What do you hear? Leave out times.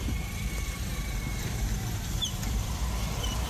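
A car running along the road, heard from inside the cabin: a steady low rumble of engine and road noise.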